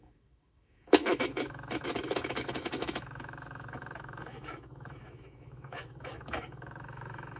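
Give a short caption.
Electra TC-505 reel-to-reel recorder's small battery-powered transport motor running.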